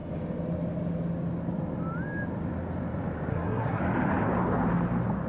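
Vehicle engine running steadily with a low hum and road noise, swelling into a louder rush of noise around four seconds in. A short rising whistle is heard about one and a half seconds in.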